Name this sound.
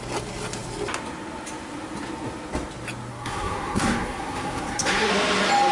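jar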